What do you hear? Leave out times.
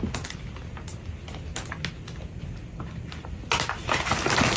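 Gift packaging being handled and unwrapped.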